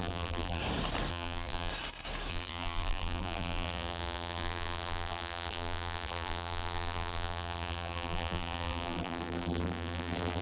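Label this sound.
truck engine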